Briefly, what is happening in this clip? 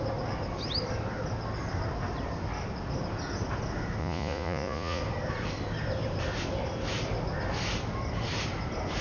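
Outdoor garden ambience: birds calling on and off over a steady high hum.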